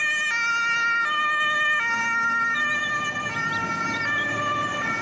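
German fire engine's two-tone siren (Martinshorn), alternating between a high and a low note about every three-quarters of a second, with a low engine rumble underneath, on an MAN turntable-ladder truck.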